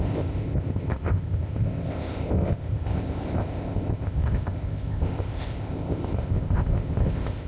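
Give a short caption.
Twin outboard engines of a 28-foot center-console boat running under way through rough seas, with wind buffeting the microphone and water rushing past the hull.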